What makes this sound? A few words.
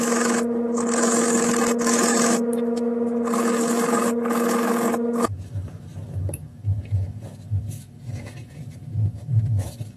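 craft knife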